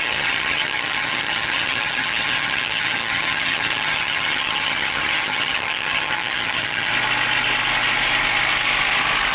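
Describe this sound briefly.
Steady low hum with an even hiss underneath, the constant running noise of aquarium equipment.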